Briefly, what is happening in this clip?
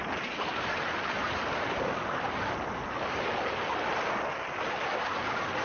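Steady rush of wind over an action camera's microphone, from the airflow of a paraglider in flight.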